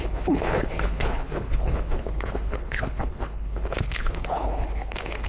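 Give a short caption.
Close-miked biting and chewing of cream puffs with a crunchy crumb topping: many small crunches and clicks, over a steady low hum.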